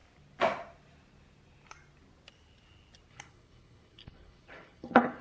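Scattered light metallic clicks and ticks of steel tweezers and small tweeter parts against a wooden workbench, with a louder tap about half a second in and a short cluster of knocks near the end.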